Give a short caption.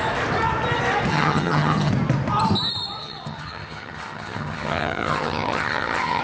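A basketball bouncing on a hardwood gym floor during play, under shouting voices from players and spectators.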